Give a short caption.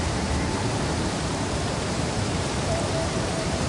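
Steady monsoon rain falling, an even hiss with no let-up.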